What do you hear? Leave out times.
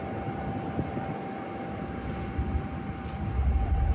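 Railway locomotive standing at a station.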